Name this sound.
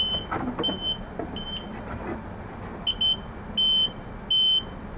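buzzer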